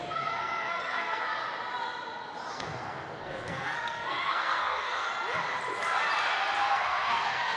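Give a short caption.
Indoor volleyball rally: a few sharp ball hits against players' and spectators' calls and shouts, echoing in a large gym.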